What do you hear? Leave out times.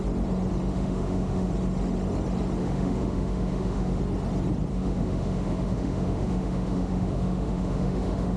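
Sailboat's auxiliary engine running at a steady speed as the boat motors along, a constant low drone, with water washing along the hull.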